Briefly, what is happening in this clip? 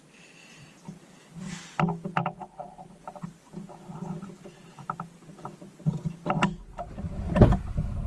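Irregular metallic clicks and knocks of hands, a setting tool and a detent cap and snap ring against a transmission case during fitting.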